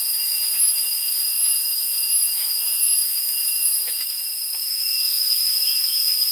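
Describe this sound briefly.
Chorus of forest insects trilling with steady high-pitched tones, swelling and easing in waves.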